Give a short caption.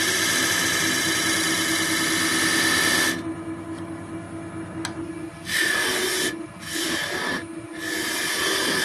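Wood lathe running with a flat scraper cutting the inside of the spinning stone pine vase's opening.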